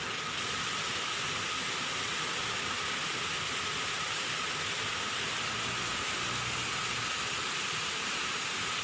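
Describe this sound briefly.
Natural waterfall pouring over rocks: a steady, even rush of water. A thin steady high tone runs through it.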